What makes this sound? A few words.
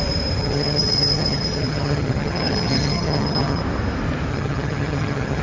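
diesel train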